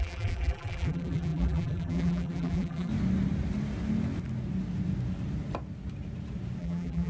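Steady low rumble of wind buffeting the phone's microphone, over the hiss of rain, with a single faint click about five and a half seconds in.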